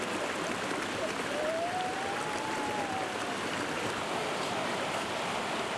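Steady rushing of a stream over rocks. A faint thin tone rises and then falls about two seconds in.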